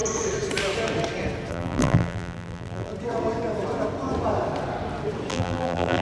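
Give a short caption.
Basketball game sounds in a large, echoing indoor hall: the ball bouncing on the hardwood court, with players' voices calling out on the court.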